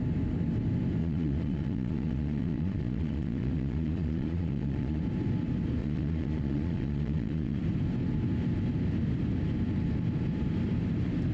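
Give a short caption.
Steady cabin noise of a Boeing 787-8 climbing after takeoff: the low rumble of its GEnx engines and rushing air, heard from a window seat by the wing.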